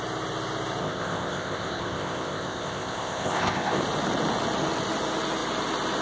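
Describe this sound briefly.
John Deere 4045HF285 four-cylinder turbocharged diesel engine of a 95 kW generator set running steadily with a constant hum.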